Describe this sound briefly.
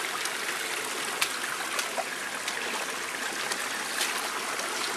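Steady rushing of flowing water, a stream or waterfall.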